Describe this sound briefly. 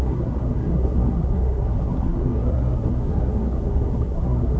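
Mercedes-Benz Actros 1848 truck heard from inside the cab at motorway cruising speed: the steady low drone of its inline-six diesel engine mixed with tyre and road noise.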